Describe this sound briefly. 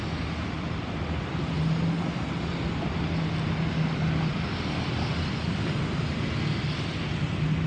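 Distant Boeing 737-800 airliner passing overhead, its CFM56-7B jet engines making a broad, steady roar that slowly grows louder.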